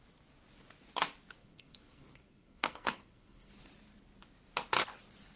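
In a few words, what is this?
metal parts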